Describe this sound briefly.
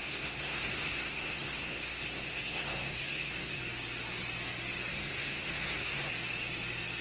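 Aerosol body spray hissing in one long continuous spray, wavering slightly in strength, being applied far longer than needed.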